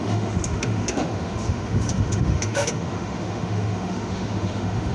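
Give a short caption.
A steady low hum like a fan.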